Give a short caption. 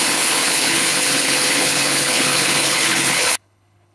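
Corded jigsaw running steadily as it cuts the edge of an opening in a board bench top.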